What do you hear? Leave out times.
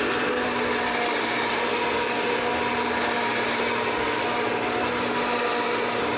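Canister vacuum cleaner running, its motor whining steadily.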